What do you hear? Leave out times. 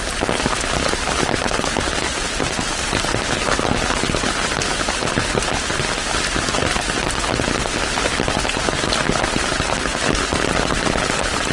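Heavy rain falling in a forest: a steady hiss of rainfall thick with many sharp individual drops striking.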